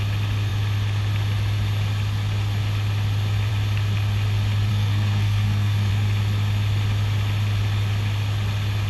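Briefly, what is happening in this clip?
Cockpit noise of a CASA NC-212-200 Aviocar in level flight: its twin Garrett TPE331 turboprops and propellers give a steady low drone over a constant hiss.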